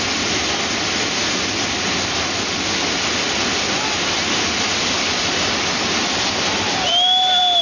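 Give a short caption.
Whitewater rapid rushing steadily, a dense constant noise of churning river water.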